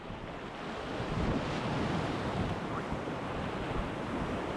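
River water rushing and splashing through a rapid around a kayak, with wind noise on the microphone.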